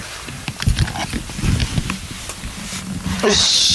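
A pet cat makes a short vocal sound near the end, over rustling and soft low thumps from the cat moving about and being handled close to the microphone.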